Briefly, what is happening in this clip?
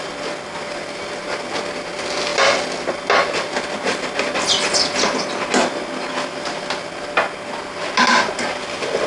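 Scattered light knocks, clicks and scrapes of a spatula and a non-stick frying pan on a gas hob's grate as a pancake cooks, over a faint steady hum.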